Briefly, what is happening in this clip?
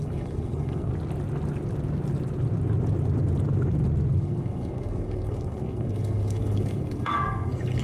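Coconut milk being poured from a bowl into a stainless steel pan of chicken stew.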